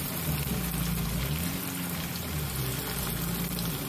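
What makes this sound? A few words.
frying food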